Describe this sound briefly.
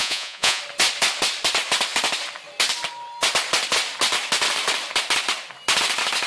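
A string of firecrackers going off.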